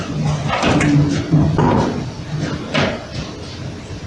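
A man's voice reading aloud in Navajo into a microphone, slow and quiet, in short phrases with pauses. A sharp click about one and a half seconds in is the loudest moment.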